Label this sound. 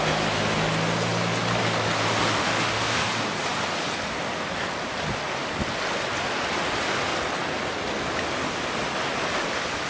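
wind and surf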